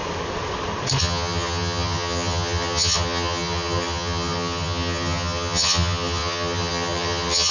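Metal serving spoon clinking against metal cookware while biryani is dished out: four sharp double clinks, about two seconds apart.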